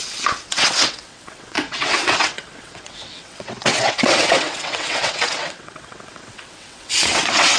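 Cardboard box being handled, its flaps pushed about and the contents shifted, in about four scraping, rustling bursts with short pauses between.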